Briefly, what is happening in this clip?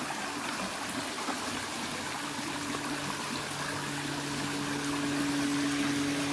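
Shallow stream running and trickling over stones, a steady rush of water. A faint low hum comes and goes under it.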